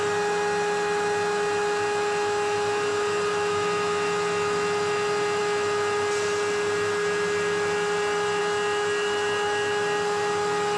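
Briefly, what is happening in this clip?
CNC milling spindle running with a steady high whine, over the steady hiss of the cyclone-vacuum dust extraction drawing air through the hose at the cutter.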